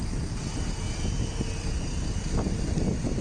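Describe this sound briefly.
Translohr STE6 rubber-tyred tram passing close by, a steady rumble from its tyres and running gear.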